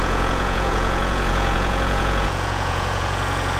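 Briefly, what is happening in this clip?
Kubota compact tractor's diesel engine running as the tractor moves with a log in its loader grapple.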